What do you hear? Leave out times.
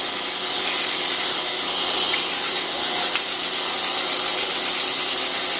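Compressed-air paint spray gun hissing steadily as it sprays paint, over a steady motor hum.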